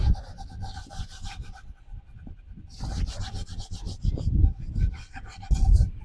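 A hand scrubbing the outside of an aluminium cooking pot with wet sand, a gritty rasping rub in repeated strokes. Gusts of wind rumble on the microphone.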